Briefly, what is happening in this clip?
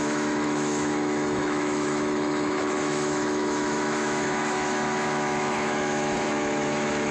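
1975 Evinrude 50 hp two-stroke outboard motor running steadily at speed, pushing a boat over open water, under a rush of wind and water.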